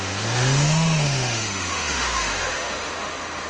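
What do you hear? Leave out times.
Peugeot/Citroën 2.0 HDI RHS four-cylinder turbodiesel running, revved repeatedly in quick blips of two or three that rise and fall back. In between it settles to a steady diesel idle.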